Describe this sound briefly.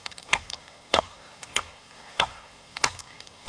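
Hatchet chopping into a log.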